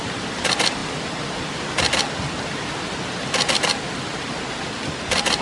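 A camera shutter firing in four short bursts of rapid clicks, spaced about one and a half seconds apart, over a steady background hiss.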